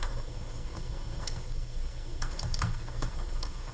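Stylus writing by hand on a pen tablet: irregular light clicks and taps as the pen tip strikes and lifts off the surface, over a low steady hum.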